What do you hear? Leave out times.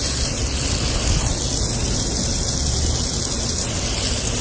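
Water spraying from a garden hose onto dry grass and soil, a steady hiss.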